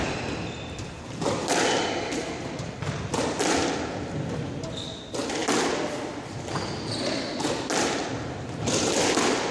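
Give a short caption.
Squash rally.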